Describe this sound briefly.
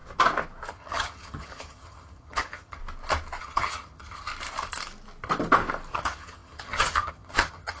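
Foil trading-card pack wrappers crinkling and tearing as hands handle and rip them open, in many irregular short crackles.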